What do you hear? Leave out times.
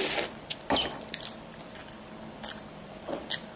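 A child chewing soft roll cake with quiet mouth sounds.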